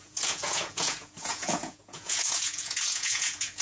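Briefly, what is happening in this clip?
Crinkling of plastic and paper packaging: a white mailer bag and small silver anti-static bags being handled and set down, in irregular bursts with short pauses.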